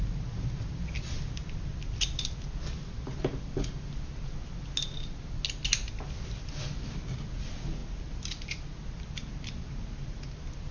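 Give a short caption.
Scattered small clicks and taps from the plastic and metal parts of a Nokia N91 phone being handled during disassembly, with a precision screwdriver in use.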